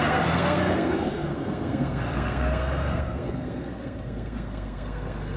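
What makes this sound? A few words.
tractor engine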